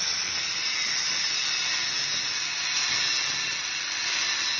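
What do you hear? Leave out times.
A few sharp knocks.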